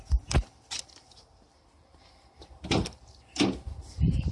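A 1995 Nissan 300ZX's door being opened: several separate sharp clicks and knocks from the handle and latch, with handling noise between them.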